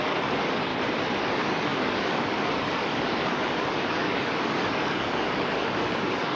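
Steady rushing roar of whitewater on a creek rapid, fading out near the end.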